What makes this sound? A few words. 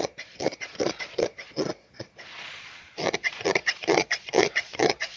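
scissors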